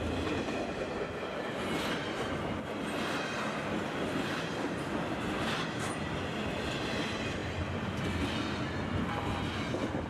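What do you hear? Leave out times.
Double-stack intermodal container train's well cars rolling past close by: a steady, loud rumble of steel wheels on rail with clickety-clack clicks as the wheels cross rail joints.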